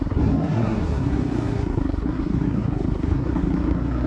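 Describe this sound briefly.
Honda CRF450L dirt bike's single-cylinder four-stroke engine running under way, its pitch rising and falling with the throttle.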